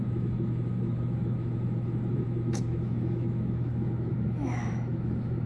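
Fetal heart monitor's Doppler transducer sound, a steady low whooshing rumble picked up from the belly. There is a single sharp click about three seconds in and a brief rustle near five seconds.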